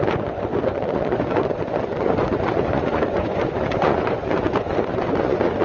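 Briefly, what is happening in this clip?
Steady road noise of a vehicle travelling at highway speed: tyre and wind noise without letup, with now and then a faint tick.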